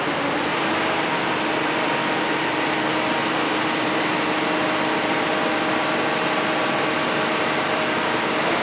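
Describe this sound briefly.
Fletcher 3100 Series roof bolter running steadily, its machinery giving a constant noise with a few held hum tones.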